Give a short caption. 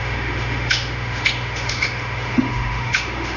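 A person eating with their fingers: a handful of short, sharp clicks and smacks spaced out irregularly, over a steady low hum.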